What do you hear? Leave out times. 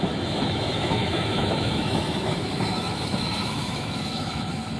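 Steam-hauled passenger train running slowly into a station, hauled by a British Railways Standard steam locomotive. It grows louder as it approaches and is loudest as the engine passes.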